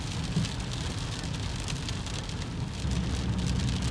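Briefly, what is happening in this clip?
Heavy rain on a car's roof and windshield, an even patter with occasional sharper taps of single drops.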